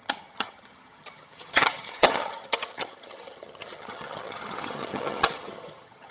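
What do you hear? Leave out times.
Skateboard being ridden and popped.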